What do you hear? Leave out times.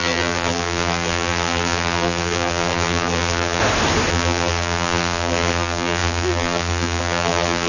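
Steady rain falling, an even hiss.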